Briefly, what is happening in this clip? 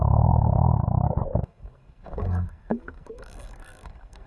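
Muffled rumbling and gurgling of water heard through an action camera held underwater.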